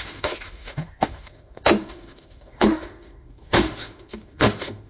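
Pick mattock hacking into the sheet-metal jacket and foam insulation of a gas water heater. A heavy blow lands about once a second, each followed by a short metallic ring.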